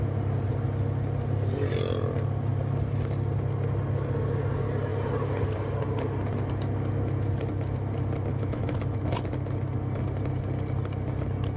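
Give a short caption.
Steady engine and road noise of a moving vehicle heard from inside it, a constant low hum.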